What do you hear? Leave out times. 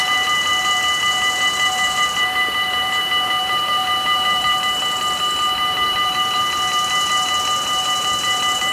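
Dutch level-crossing warning bells (AHOB half-barrier crossing) ringing continuously in a rapid, even pulse, several bells sounding together: the crossing is closed for an approaching train.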